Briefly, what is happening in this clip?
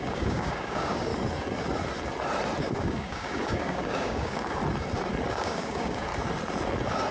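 Wind buffeting the microphone in irregular low gusts over a steady rushing hiss.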